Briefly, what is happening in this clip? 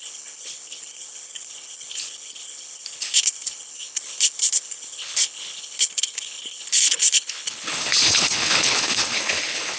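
Leaves and branches rustling in several bursts.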